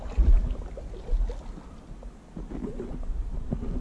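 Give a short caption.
Shallow river water sloshing and splashing around a person's legs as they wade slowly, with a few dull knocks.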